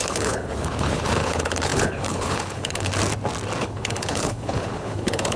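Ratchet wrench clicking in about five quick bursts, its pawl ratcheting on the return strokes as the spindle nut on a semi truck's axle is backed off.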